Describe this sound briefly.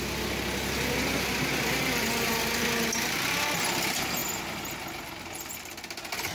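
Diesel engines of a farm tractor and a backhoe loader running, the engine note shifting in pitch a few times, with people's voices talking over it.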